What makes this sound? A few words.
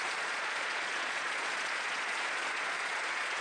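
crowd applause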